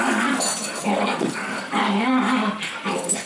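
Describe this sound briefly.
A pit bull and a chihuahua play-fighting.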